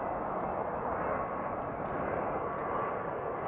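Boeing 787-9 airliner on final approach with its Rolls-Royce Trent 1000 turbofans running: a steady jet rush, with a thin whine in the upper range that grows stronger from about a second in.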